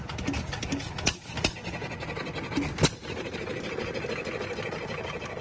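An engine running with a fast, even clatter, with a few sharp clicks about one and three seconds in.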